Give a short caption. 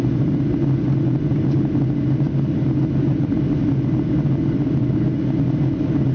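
Steady engine and airflow drone inside the cabin of a Boeing 757-300 in flight, heard from a window seat over the wing.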